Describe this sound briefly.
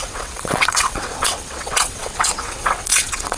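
Close-up eating sounds of a person chewing rice, curry and meat pieces eaten by hand: irregular mouth clicks and smacks all the way through.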